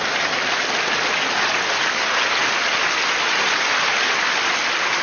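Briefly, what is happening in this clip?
Large audience applauding and laughing at a joke, a steady wall of clapping.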